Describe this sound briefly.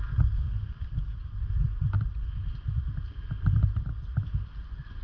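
Water sloshing against a rocky pool edge under a low rumble.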